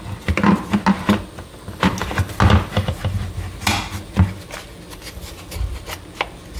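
Handgun being seated and worked in a Safariland ALS holster: a run of irregular clicks and knocks from gun against holster, the sharpest about three and a half seconds in, then fading to quieter handling.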